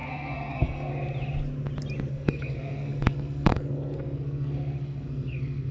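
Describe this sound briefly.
A boat motor running steadily with a low hum, with a few sharp knocks scattered through.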